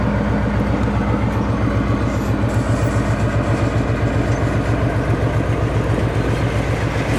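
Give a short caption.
Diesel engine of a Ganz-MÁVAG D1 diesel multiple unit pulling away from a stop.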